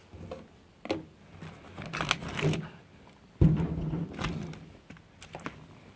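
Handling of parts in clear plastic bags: scattered crinkles and light clicks, with a dull knock about three and a half seconds in.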